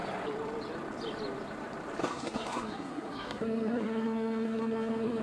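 Outdoor sound of a passenger ship under way in a canal: a steady rumble of noise with a few short bird chirps. About three seconds in, a steady low hum starts and holds.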